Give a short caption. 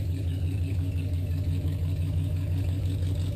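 GMC one-ton 4x4 truck's engine running with a loud, deep, evenly pulsing rumble as the truck drives slowly out of the garage, back running after its rebuild.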